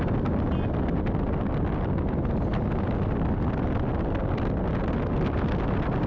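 Steady wind buffeting the microphone of a camera on a moving vehicle, crackling with rumbling road and vehicle noise underneath.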